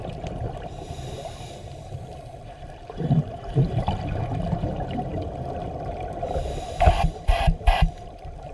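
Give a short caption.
Scuba diver breathing through a regulator underwater.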